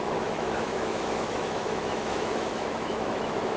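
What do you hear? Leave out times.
Steady drone of a boat's engine under a rush of wind and water, heard from aboard the moving boat.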